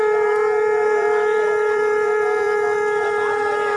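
Conch shell (shankh) blown in one long, loud, steady note.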